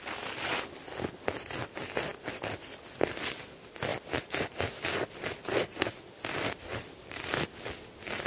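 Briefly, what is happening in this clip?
A hand digger cutting through grass turf and soil.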